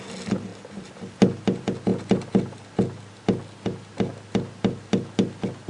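A run of light, sharp knocks or taps, each with a brief pitched ring, coming irregularly at about four a second and starting about a second in.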